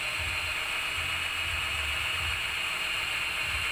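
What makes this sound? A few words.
drill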